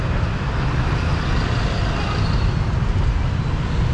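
Steady city street traffic noise: a continuous mix of engines and tyres from the surrounding roads.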